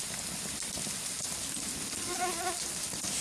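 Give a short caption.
Wood campfire burning, with a steady low rush of flame and scattered sharp crackles and pops from the burning logs.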